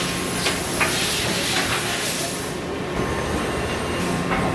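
Steady food-factory machinery noise: a broad hiss with a low hum, with a few light clicks and knocks as cooked patties are handled on steel wire racks.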